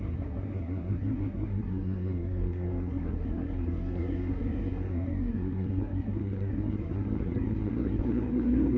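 Motorcycle engine running at low speed through town streets, its pitch rising near the end as the bike accelerates.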